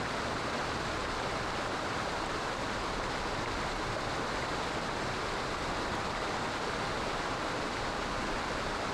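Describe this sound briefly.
Stream water babbling over rocks: a steady, even rush of flowing water.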